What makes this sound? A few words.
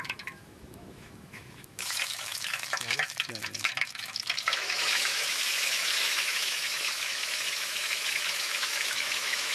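frying food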